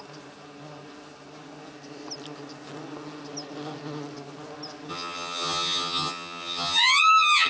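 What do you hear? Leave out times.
Insects buzzing steadily around the microphone.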